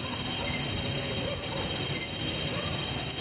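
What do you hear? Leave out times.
Steady night chorus of crickets trilling.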